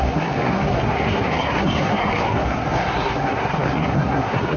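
Steady rushing wind buffeting the microphone.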